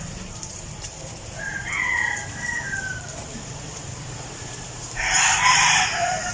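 Roosters crowing twice: a fainter crow falling in pitch about one and a half seconds in, then a louder, harsher crow near the end.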